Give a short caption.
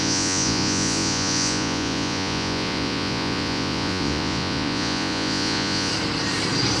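Steady construction-machinery noise.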